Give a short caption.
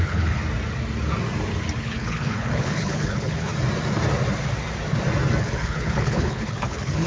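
Car engine running with a low, steady rumble, heard from inside the car.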